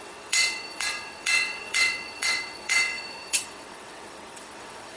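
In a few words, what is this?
anvil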